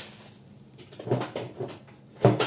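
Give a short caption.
Dishes clinking and clattering as they are taken out of a wall-mounted kitchen cabinet: an irregular run of separate knocks and clinks with a few short scrapes.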